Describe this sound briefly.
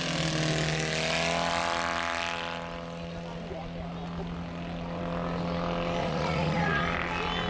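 Propeller aircraft engine droning as planes fly past.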